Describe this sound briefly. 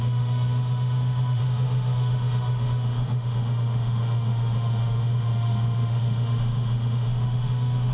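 Suzuki Bandit 650's inline-four engine running at a steady cruise under wind and road noise while the motorcycle is ridden.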